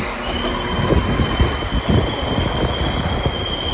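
A train running slowly on the rails with a steady high-pitched wheel squeal starting about half a second in, over the low rumble and irregular knocks of the wheels.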